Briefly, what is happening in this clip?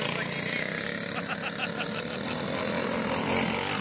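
Several racing go-kart engines running hard as the karts circle the track, among them a Tillotson 196R single-cylinder four-stroke running on alcohol.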